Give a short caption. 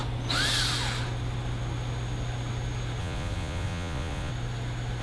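A steady low hum.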